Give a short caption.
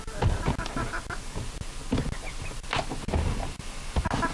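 Chickens clucking in short bursts, with a few sharp knocks.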